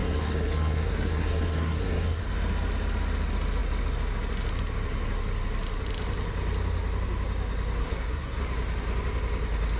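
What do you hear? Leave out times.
Honda Africa Twin CRF1100L's parallel-twin engine running steadily at low speed, a constant low rumble with road noise over it.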